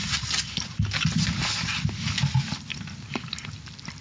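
A person chewing close to the microphone: faint, irregular clicking and crunching mouth sounds, busiest from about one to two and a half seconds in.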